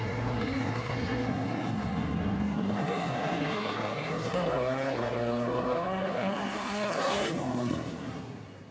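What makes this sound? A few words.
race car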